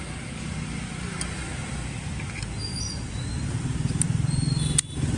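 Steady low engine rumble of a nearby road vehicle, growing louder about three and a half seconds in, with a few short high chirps over it.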